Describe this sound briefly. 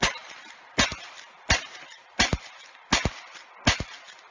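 Lever-action rifle fired in rapid succession.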